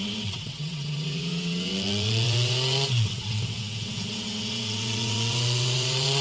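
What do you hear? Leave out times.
Yamaha XSR900's 847 cc inline-three, breathing through a MIVV Ghibli full-system exhaust, run up through the gears on a dyno.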